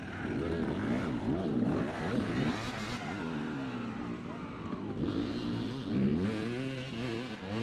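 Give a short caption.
Dirt bike engines revving up and down in short, repeated throttle blips as riders pick their way over a log obstacle, with several bikes overlapping.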